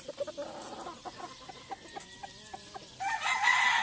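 Chickens clucking softly in short repeated notes, then, about three seconds in, a rooster starts a loud, long crow.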